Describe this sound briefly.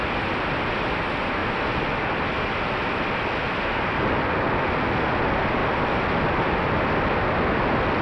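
Loud, steady rushing hiss of wind over the onboard camera of a small electric FPV box-wing airplane in flight, with the faint steady hum of its electric motor and propeller.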